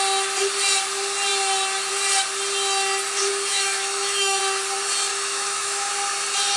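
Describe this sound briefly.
Ryobi electric router running at full speed with a steady high whine, cutting a 4-inch hinge mortise into the edge of a mahogany door through a hinge template.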